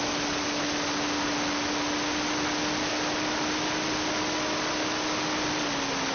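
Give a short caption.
Onboard sound of a Parkzone electric RC warbird in flight: wind rushing over the camera's microphone, with a steady propeller-and-motor hum underneath.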